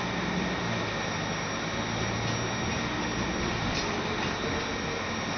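Running noise of a moving bus heard inside the cabin: a steady engine hum with road and rolling noise, and a faint whine that rises in pitch about halfway through as it picks up speed.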